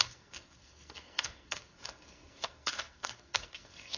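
A deck of tarot cards being shuffled by hand, fairly quiet, with irregular sharp flicks and snaps of the cards.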